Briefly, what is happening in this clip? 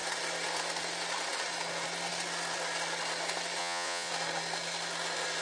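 Clear plastic model four-cylinder engine turned by its small battery-powered electric motor, running with a steady, slightly noisy mechanical whir from its moving pistons, belts and valve gear.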